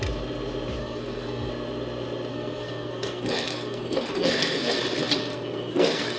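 Singer industrial sewing machine: its motor hums steadily, then from about three seconds in it runs in short stitching stretches along the edge of a waistband.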